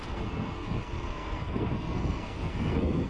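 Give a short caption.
Road noise on a bicycle ride.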